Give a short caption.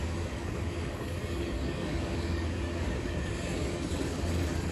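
Freight train of tank cars and covered hoppers rolling past close by: a steady, loud rumble of steel wheels on the rails.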